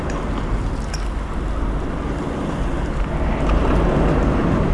Binckhorstlaan, Den Haag - Carbridge & Birds
The water was partly frozen and several kinds of birds including ducks, swans and coots where swimming and walking around. Also you can hear the cars driving over the bridge.
Recorded using a Senheiser ME66, Edirol R-44 and Rycote suspension & windshield kit.
Laak, The Netherlands